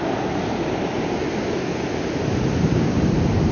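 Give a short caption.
Ocean surf breaking on a sandy beach, a steady rushing wash of waves.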